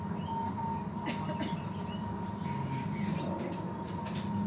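Ride inside a moving city tram: a steady low rumble of wheels and running gear with a constant high whine, and scattered short clicks and rattles from about a second in.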